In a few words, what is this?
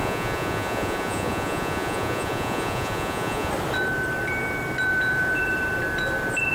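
wind chime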